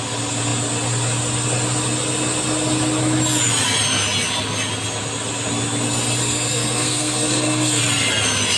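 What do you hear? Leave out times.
Homemade table saw driven by an angle grinder, running steadily while it crosscuts small wooden pieces.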